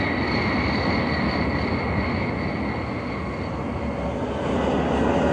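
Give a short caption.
Jet airliner engine noise.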